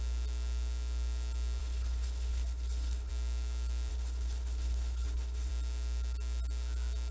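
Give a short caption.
Steady low electrical mains hum with a buzz of steady tones above it, unchanging throughout, over a faint even hiss.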